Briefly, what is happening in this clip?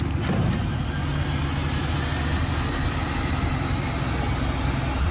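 Tractor engine running steadily while a Kuhn Primor straw blower's hinged side panel opens by hydraulics.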